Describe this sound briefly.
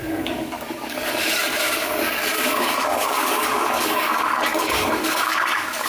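Commercial Kohler toilet with a flushometer valve flushing: a click as the valve is tripped.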